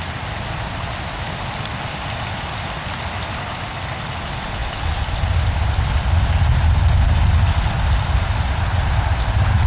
Rain and wind in our tent - Right next to the river Caldew
Recorded using LOM Mikro USI's and a Sony PCM-A10.